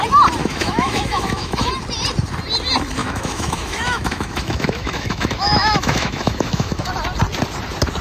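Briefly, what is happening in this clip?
Youth football on a dirt pitch: running footsteps crunching on the gravelly surface, sharp knocks of the ball being kicked, and short high-pitched calls and shouts from the children.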